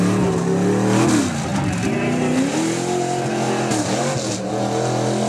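Modified off-road tough truck's engine revving hard, its pitch climbing and dropping several times as the throttle is worked.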